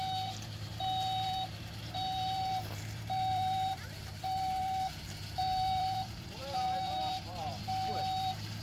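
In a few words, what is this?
reversing alarm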